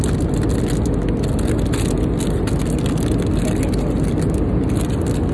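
Airliner cabin noise in flight: a steady, loud low rumble of engines and airflow, with faint scattered clicks over it.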